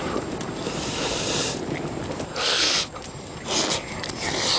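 Spicy fish cakes simmering in broth in a pan on a portable gas stove, a steady hiss, then several short scraping, rustling sounds about a second apart as metal tongs lift the fish cakes out.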